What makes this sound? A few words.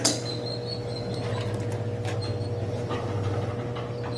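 dog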